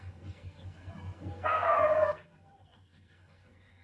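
A single high-pitched call, a little under a second long, about halfway through, over a faint steady hum.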